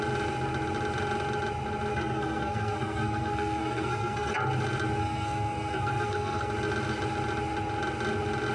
ferry boat railing vibrations, Istanbul
contact microphone placed on the railing of a ferry boat
22 February 2010, 14:43